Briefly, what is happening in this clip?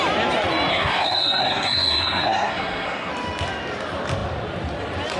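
Gymnasium crowd noise at a basketball game: many spectators talking and shouting at once.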